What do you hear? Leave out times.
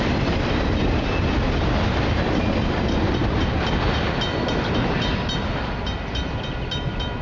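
Autorack freight cars rolling past at close range: a steady rumble with wheels clacking over the rail joints.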